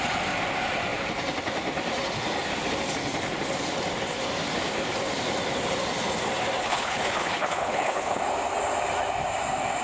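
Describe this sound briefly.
First Great Western High Speed Train with Class 43 diesel power cars passing close at speed.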